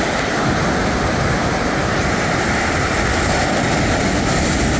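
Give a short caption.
Ocean surf breaking on a sandy beach, a steady rushing wash of waves, with wind buffeting the microphone.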